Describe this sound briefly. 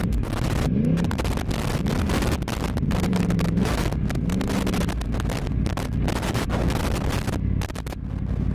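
Sport motorcycle engine running at low road speed, its revs rising and falling several times with the throttle.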